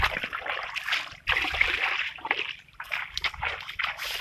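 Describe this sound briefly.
Irregular splashing and sloshing of muddy water in uneven bursts, from hands digging into a waterlogged mud bank.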